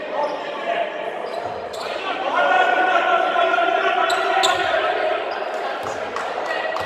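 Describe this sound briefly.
Indoor basketball game sound in a reverberant sports hall: a basketball bouncing on the hardwood court, with voices of players and the bench calling out.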